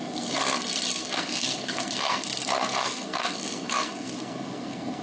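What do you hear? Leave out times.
Small black ball-shaped desk fan being pawed by a Bengal cat: its blades and grille clatter and scrape against the paw in irregular bursts.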